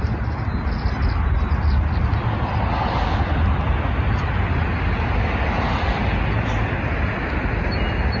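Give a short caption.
Wind buffeting the microphone in an uneven low rumble over a steady outdoor hiss.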